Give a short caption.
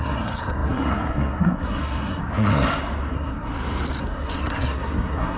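Steady low rumble of wind and traffic on a bridge.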